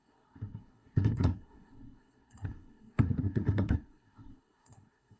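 Computer keyboard typing in short bursts of quick keystrokes. The loudest runs come about half a second in and just past two and a half seconds in.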